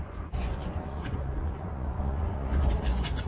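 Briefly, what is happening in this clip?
Small sharp clicks and scrapes of a screwdriver tip prying at the carbon brush holder of a Dongcheng angle grinder as the carbon brush and its spring are worked loose.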